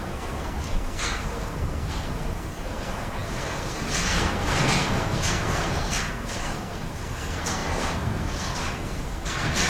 Ilciukai, Lithuania, in abandoned mill
old abandoned watermill. wind plays with the collapsing roof construction